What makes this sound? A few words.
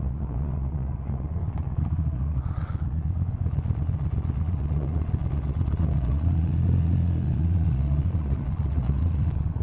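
motorcycle engine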